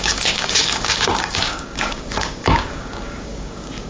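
A spoon stirring cottage cheese in a plastic tub: quick clicks and wet scrapes for about two seconds, one louder knock just before two and a half seconds in, then softer stirring.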